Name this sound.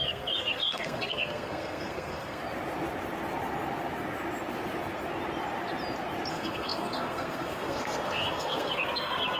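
bird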